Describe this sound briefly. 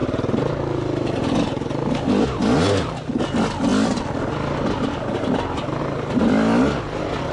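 Enduro dirt bike engine on a trail ride, its pitch climbing and falling again and again as the throttle is opened and closed, with short knocks here and there from the bike over rough ground.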